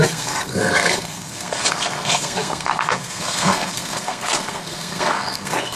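Dogs playing in snow: one vocalizes loudly at the very start, then quieter panting and the scuffle of paws on crusted snow, with a few sharp clicks.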